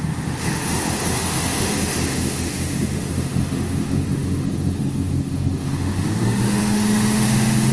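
A small boat's outboard motor running. It revs up harder for about two seconds near the end as the boat backs off the sand, then drops back. Wind buffets the microphone and small waves wash on the beach.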